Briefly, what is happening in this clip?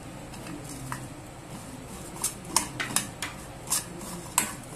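Metal spoon stirring roasting peanuts and dry coconut powder in a stainless steel kadai, giving irregular clinks and scrapes of spoon on pan, about a dozen spread through.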